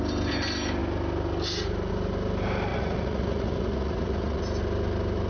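Small narrow-gauge forest-railway diesel locomotive running with a steady engine drone, heard from the carriage coupled behind it. Two short hisses come through, about one and a half seconds in and again near the end.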